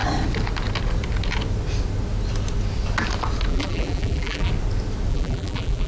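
Computer keyboard being typed on: irregular runs of key clicks over a low steady hum.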